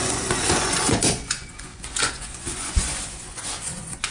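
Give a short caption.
Box-cutter blade slicing through packing tape on a cardboard box, a scraping rustle with clicks.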